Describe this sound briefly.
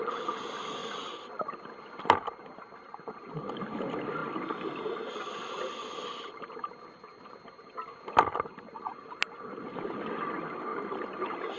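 Scuba diver breathing through a regulator underwater: a short hiss on each inhale.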